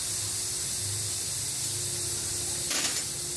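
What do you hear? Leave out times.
Tyre-changing machine work: a steady hiss and low hum throughout, with scattered metallic clicks and knocks as a steel wheel and tyre are handled on the machine.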